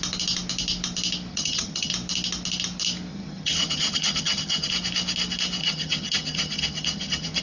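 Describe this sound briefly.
Fingernails scratching rapidly over the hard shell of a lobster claw, in runs of fine strokes broken by a few short pauses.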